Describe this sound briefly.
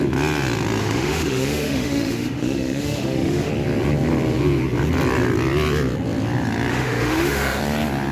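Four-stroke 250cc motocross bikes revving as they ride past on a muddy track, engine pitch rising and falling as the riders work the throttle.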